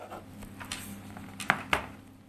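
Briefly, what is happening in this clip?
Cardboard gift box being handled: soft rustling and scraping as the sleeve is slid off and the inner box's lid is lifted.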